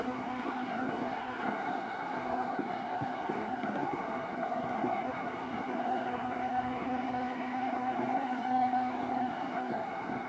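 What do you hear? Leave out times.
JR East E233-0 series electric train running at a steady speed, heard from inside the car: a constant motor and gear hum with two steady tones over the rumble of wheels on rail, with faint scattered clicks.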